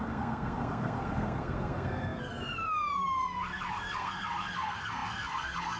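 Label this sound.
siren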